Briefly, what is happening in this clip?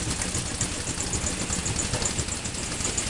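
Stone-crushing plant running: a steady loud mechanical rumble and rattle from the crusher and conveyor machinery.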